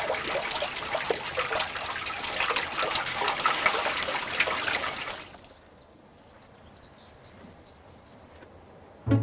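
Water pouring from a plastic watering can, trickling and splashing into a garden fountain's basin, stopping about five seconds in. Faint birdsong follows, with a couple of short voice sounds near the end.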